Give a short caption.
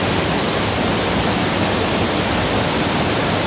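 Steady rush of a rocky mountain stream, Zarı Çayı, flowing through the canyon.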